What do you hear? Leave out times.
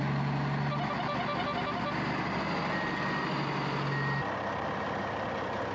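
Farm animal calls.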